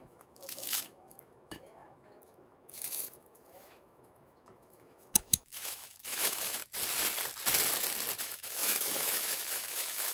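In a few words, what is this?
plastic bag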